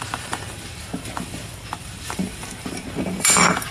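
A few faint light taps, then about three and a half seconds in a metal spoon clinks sharply and scrapes against a volcanic-stone molcajete holding salsa.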